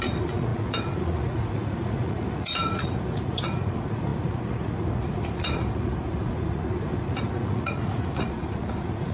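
Metal spoon clinking and scraping against ceramic bowls as beef stew and eggs are spooned onto a plate of rice. There are a dozen or so separate clinks, each with a short ring. The loudest come about two and a half seconds in and again about five and a half seconds in.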